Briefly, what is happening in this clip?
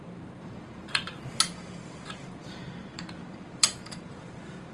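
A telescoping magnetic pickup tool clicking and tapping against the steel clutch basket and plates of a Triumph Daytona 675 engine as it fishes for stuck friction plates.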